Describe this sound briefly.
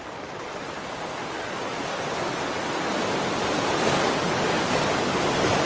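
Ocean surf washing up a sandy beach.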